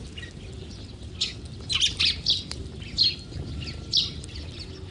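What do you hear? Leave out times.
Eurasian tree sparrows chirping.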